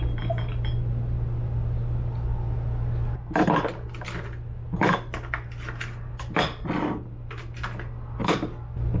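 Ice cubes twisted out of a plastic ice tray and dropped into a tall glass of drink: a run of about a dozen sharp clinks and cracks over some five seconds, the loudest near the start, over a low steady hum.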